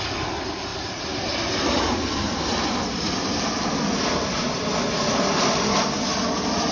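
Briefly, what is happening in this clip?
Southwest Boeing 737 jetliner passing low overhead on approach with its landing gear down.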